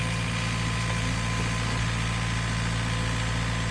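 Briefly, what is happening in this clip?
Sany SY50U mini excavator's diesel engine running steadily.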